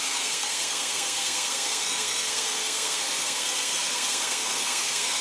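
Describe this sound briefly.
Sawmill band saw cutting lengthwise through a thick timber block: a steady hiss of the blade in the wood over the running machine, unchanging throughout.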